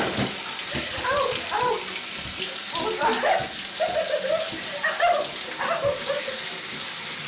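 A kitten meowing repeatedly, about half a dozen short calls that bend up and down in pitch, while being bathed under a steady hiss of running water in a bathtub.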